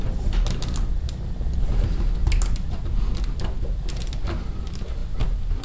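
Irregular light clicks and taps from plastic Lego bricks as hands press a Lego mould box down onto a glass sheet, several clicks a second.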